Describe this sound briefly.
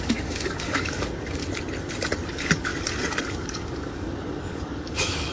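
Water sloshing and splashing as a German wirehaired pointer wades and paws through a shallow ditch.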